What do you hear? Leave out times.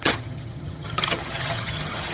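Banana plant stalks being hacked and broken by hand: about a dozen sharp chops or cracks at irregular intervals, with leaves rustling between them.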